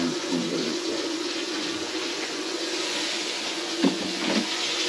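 Water running steadily from the kitchen faucet and draining down the sink's drain line, which has just been cleared of a grease clog. A couple of light knocks come about four seconds in.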